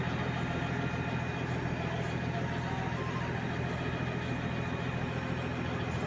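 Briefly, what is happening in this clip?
Ferry's engine running steadily, a low, even drone with a fast throb.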